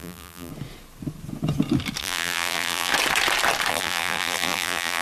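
Ice cubes rattling inside a stainless steel cocktail shaker being shaken hard. The shaking starts about two seconds in and keeps going as a dense, steady rattle.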